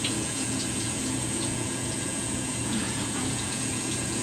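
Water spraying steadily from a handheld shower head onto a dog's coat in a bathtub.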